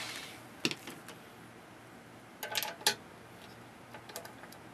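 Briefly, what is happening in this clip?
Corded electric drill boring rivet holes through a hinge leaf into an aluminium post.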